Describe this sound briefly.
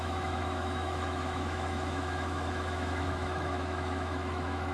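Kubota combine harvester's diesel engine running steadily as the machine travels: a constant low hum with several steady whines above it.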